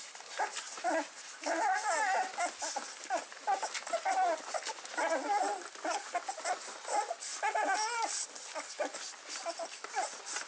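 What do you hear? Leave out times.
A litter of newborn puppies squeaking and whimpering while they nurse, many short high cries overlapping one another.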